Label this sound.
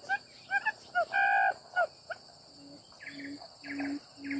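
quail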